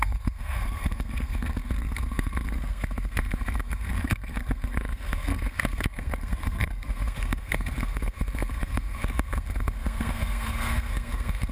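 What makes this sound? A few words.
rally car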